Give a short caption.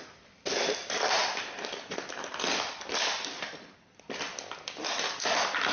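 Dr. Martens Jadon platform boots grinding and stomping on the broken remains of a Bugatti model car.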